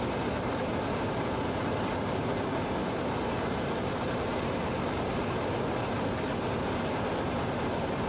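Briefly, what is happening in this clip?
An ET2M electric multiple unit running along the line, heard on board: a steady rumble and rattle of wheels on the rails.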